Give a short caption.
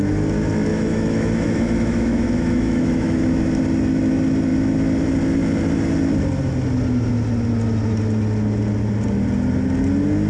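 Snowmobile engine running under way, its pitch rising and falling several times as the throttle is opened and eased off.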